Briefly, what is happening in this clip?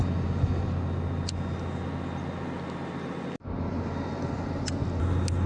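Boat motor running with a steady low hum.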